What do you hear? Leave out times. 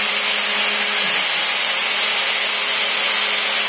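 A CNC router spindle runs steadily with a high whine while its 90-degree V-bit carves grooves in cedar fence board.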